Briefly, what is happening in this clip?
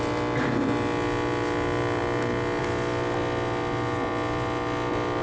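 Steady electrical buzzing hum with many fixed tones, typical of a sound system or recording hum, with a few short knocks.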